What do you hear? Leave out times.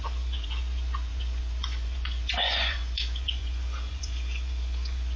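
Close-miked chewing of a McDonald's 1955 burger: soft wet mouth sounds and scattered small clicks.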